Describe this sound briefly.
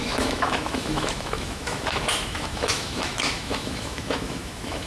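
Close-miked eating of mutton nalli (marrow-bone) fry: wet chewing, lip smacks and many small clicks, with a few longer slurps as meat and marrow are sucked off the bone.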